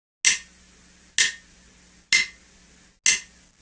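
Count-in for a backing track: four sharp clicks, evenly spaced a little under a second apart at 64 beats per minute, counting off the lead-in before the band comes in.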